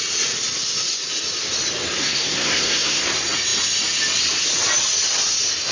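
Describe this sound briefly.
Freight train's open-top coal cars rolling past: a steady rumble of steel wheels on rail, with high-pitched wheel squeal coming and going.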